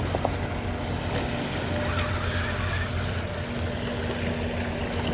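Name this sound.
wind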